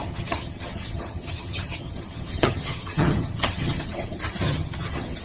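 A small blade slitting packing tape on a cardboard parcel, with scattered scratches and clicks and a few dull knocks of the cardboard on the counter, as the box flaps are pulled open.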